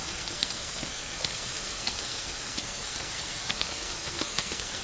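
Typing on a computer keyboard: faint, irregular key clicks over a steady background hiss.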